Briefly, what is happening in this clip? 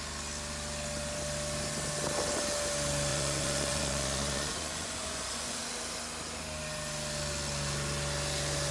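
GMC C7500 bucket truck's engine running steadily at idle.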